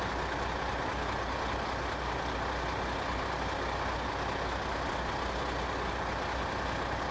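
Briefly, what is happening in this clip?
Fire engine's diesel engine running steadily at the scene, a constant low hum under a broad rush of mechanical noise, while it supplies water through hoses laid to the ladder truck.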